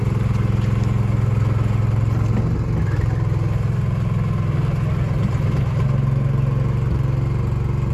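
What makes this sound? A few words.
tractor engine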